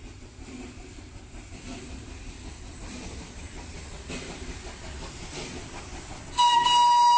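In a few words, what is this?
steam whistle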